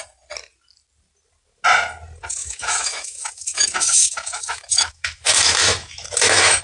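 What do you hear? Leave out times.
Hand tools working a steel buckle frame held in a vise.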